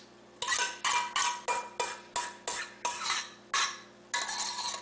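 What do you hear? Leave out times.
A metal spoon scraping the last chocolate pudding out of a stainless steel mixing bowl.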